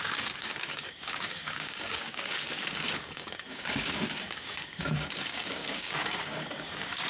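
Thin plastic packaging bag crinkling and rustling in irregular crackles as hands grip it and pull it off a computer monitor, loudest near the end.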